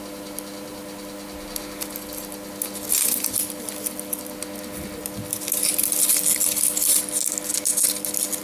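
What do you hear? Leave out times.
Crinkling and rustling of plastic packaging film and bag being handled and opened.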